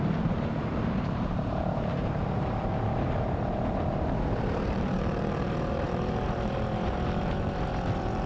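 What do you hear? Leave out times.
2018 Honda Rebel 500's parallel-twin engine, fitted with a Radiant Cycles Shorty GP slip-on exhaust, running steadily at highway cruising speed, mixed with wind and road noise. The engine note shifts in pitch a little a few times.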